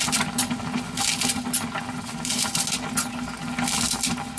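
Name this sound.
scissors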